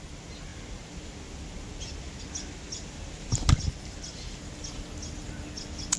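Small birds chirping in short, high, repeated calls over quiet outdoor background, with a knock about three and a half seconds in and two sharp clicks near the end.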